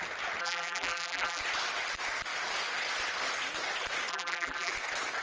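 An audience applauding, loud and dense, many hands clapping at once.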